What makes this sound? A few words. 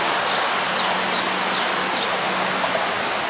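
wind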